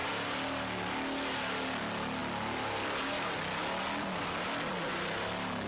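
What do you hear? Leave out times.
Lifted mud-bog pickup trucks' big engines revving hard under load as they churn through a mud trench. The engine pitch steps and surges up and down.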